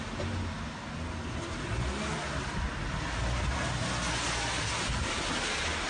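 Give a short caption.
Rain and traffic on a wet road: a steady hiss that swells and fades, with wind rumbling on the microphone.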